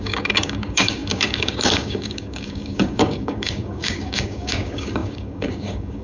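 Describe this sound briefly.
White plastic Lego plates clicking and snapping together as they are pressed onto the build.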